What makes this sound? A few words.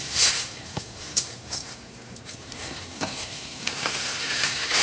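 rustling leaves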